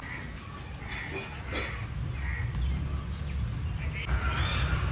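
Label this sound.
animal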